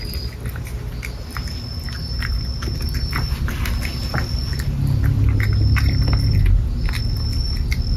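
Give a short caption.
A cat eating, with faint irregular crunching and chewing clicks.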